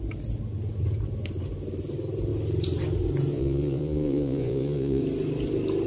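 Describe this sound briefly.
A domestic cat purring close to the microphone.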